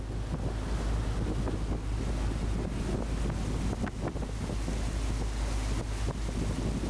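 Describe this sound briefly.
Motorboat under way: a steady engine drone under the rushing of the wake, with wind buffeting the microphone.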